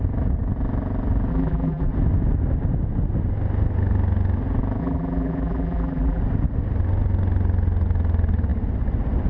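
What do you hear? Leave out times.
BMW F650GS single-cylinder engine running steadily as the enduro bike rides along a dirt road, its pitch rising a few times as it accelerates.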